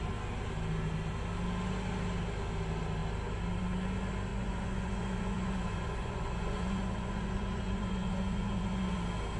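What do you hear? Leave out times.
Komatsu PC2000 hydraulic mining excavator's diesel engine running steadily.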